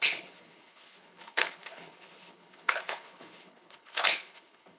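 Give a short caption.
Scissors snipping through fiberglass cloth around the edge of a set epoxy mould.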